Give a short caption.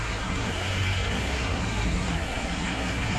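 Cabin sound of a Karosa B961E articulated diesel city bus on the move: a steady heavy engine rumble with a whining tone that climbs in pitch as the bus gathers speed.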